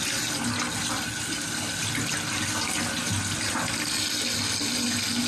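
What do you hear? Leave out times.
Kitchen tap running into a sink while bunches of leafy greens are rinsed by hand under the stream, a steady splashing flow.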